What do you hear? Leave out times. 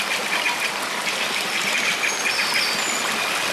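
Outdoor nature ambience: birds calling.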